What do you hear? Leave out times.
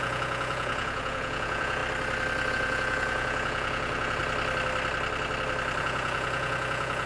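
John Deere utility tractor's diesel engine running while its front-end loader raises the front of an old Ford Bronco on pallet forks.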